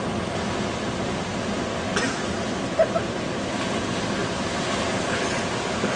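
Steady, even roar of ocean surf breaking on a beach, with a short louder sound about three seconds in.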